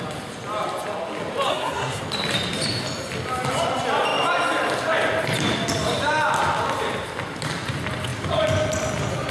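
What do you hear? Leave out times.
Futsal match play in a large sports hall: repeated thuds of the ball being kicked and bouncing on the wooden court.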